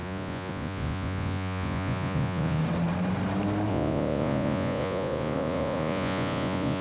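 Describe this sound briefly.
Ferrari 812 Superfast's V12 accelerating hard.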